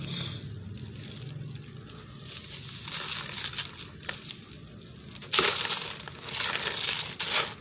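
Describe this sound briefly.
Dry, grainy sand-cement chunks crumbled by hand, the crumbs and powder trickling onto a paper liner in a plastic basin in irregular crackly, hissing runs.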